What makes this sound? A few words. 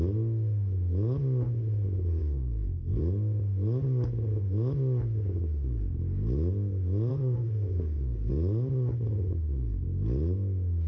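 car exhaust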